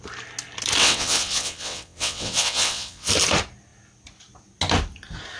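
Clear plastic bag crinkling in irregular bursts as a new laptop battery is unwrapped from its packaging, with one sharp knock about four and a half seconds in.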